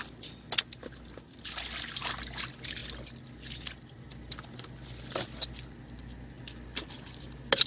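Kitchen knife cleaning a fresh mullet on a plastic cutting board: scattered sharp knocks and clicks of the blade striking the board as it cuts through the fish, the loudest about a second in and near the end. Water runs off the fish as it is lifted from the bucket at the start, over a steady low rumble.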